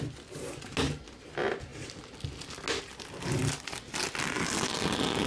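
Clear plastic shrink-wrap being peeled off an LP record sleeve, crinkling and crackling with a few sharp clicks. The crinkling grows denser near the end as the film comes away.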